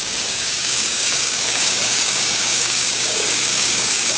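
Shrimp in garlic butter and filet mignon skewers sizzling on a hot flat-top griddle: a steady frying hiss.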